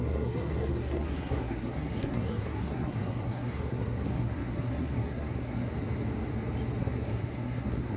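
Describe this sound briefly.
1996 Bard three-ton wall-mount heat pump running in cooling mode: a steady low compressor hum under the rush of the outdoor fan.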